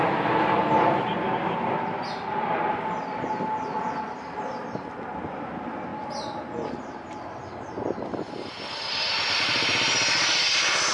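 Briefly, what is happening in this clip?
Sukhoi Su-27/Su-30 fighter jets' twin turbofan engines passing low overhead on landing approach.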